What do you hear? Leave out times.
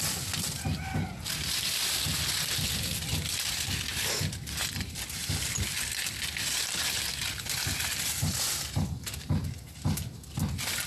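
Wood fire crackling and hissing inside a clay bread oven, with many small sharp cracks over a low rumble. At times a long metal poker scrapes and knocks the burning wood and embers.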